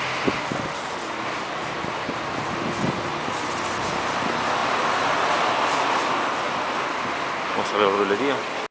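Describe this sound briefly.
Street traffic ambience.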